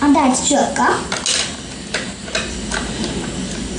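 A few hard plastic clicks and taps from handling the battery cover on the underside of a toy RC car, the sharpest about one and a half seconds in. A voice is heard briefly in the first second.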